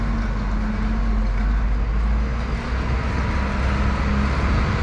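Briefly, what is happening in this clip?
Road traffic on a city street: engines of passing cars and buses running in a steady rumble.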